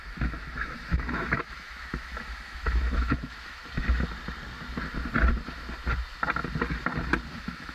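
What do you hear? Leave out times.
Steady rush of water running through a cave passage.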